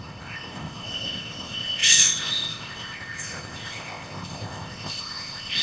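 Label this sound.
baby monkey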